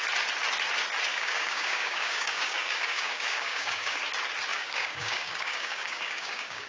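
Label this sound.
applause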